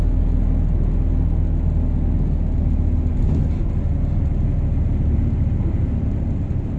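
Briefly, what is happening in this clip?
Inside a MAZ-103T trolleybus under way: a steady low rumble from the road and running gear.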